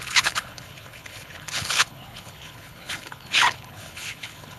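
Husks being pulled and torn off an ear of sweet corn by hand: about five short ripping rustles, a second or so apart.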